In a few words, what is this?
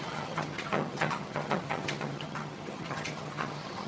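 clicks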